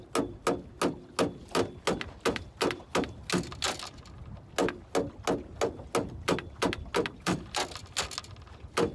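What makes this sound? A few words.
boat hull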